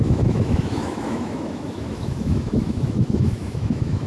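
Wind buffeting the Samsung Galaxy A32 5G's microphone outdoors: an uneven low rumble coming in irregular gusts.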